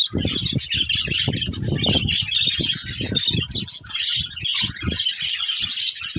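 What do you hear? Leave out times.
A flock of budgerigars chattering, a dense, unbroken mix of chirps, warbles and squawks from many birds at once. An intermittent low rumble comes and goes underneath.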